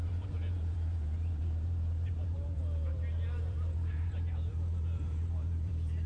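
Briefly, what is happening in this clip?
Renault Clio 2 Cup's four-cylinder engine idling close up, a loud, steady, deep drone.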